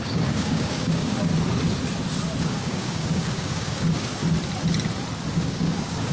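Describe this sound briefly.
Loud, steady low rumble of outdoor street noise with no distinct events, its level wavering unevenly.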